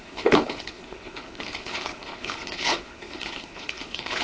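Wrapping paper crinkling and rustling in several short crumples as a present is unwrapped, the loudest about three seconds in.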